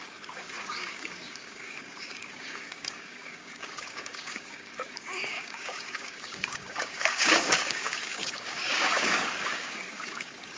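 Children splashing and moving through the water of a small inflatable pool, with a louder splash a little past halfway and another stretch of splashing soon after.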